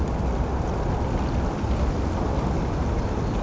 Tempelhofer Feld, Berlin, Deutschland - dry leaves
at the poplar trees, dry leaves rattling
(Sony PCM D50)
Berlin, Germany, 29 December 2015, 15:40